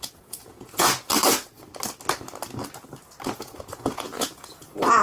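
Cardboard packaging being torn and crinkled as hands pry a tightly packed item out of the side of a box. There are two loud tearing rips about half a second in, then smaller scattered crinkles and rustles.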